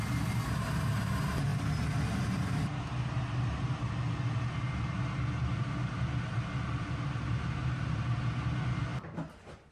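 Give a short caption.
Sweet potato slices sizzling in oil in a frying pan, over a steady low hum.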